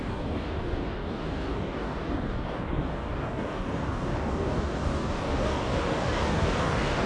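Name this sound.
ocean surf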